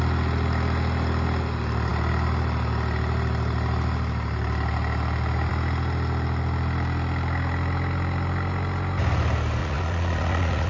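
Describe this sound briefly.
Swaraj 735 FE tractor's three-cylinder diesel engine running steadily while it works a field with a rear tillage implement.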